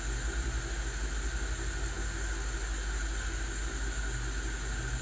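A steady, even hiss over a low hum.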